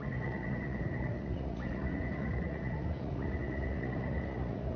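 Metro door-closing warning tone: a steady high beep in three long pulses of about a second and a half each, over the low hum of a train standing at the platform.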